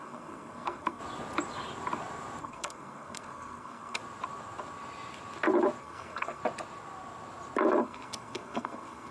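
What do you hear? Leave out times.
Staples being pried and pulled out of a wooden cabinet side with a screwdriver and needle-nose pliers: scattered small metal clicks and taps.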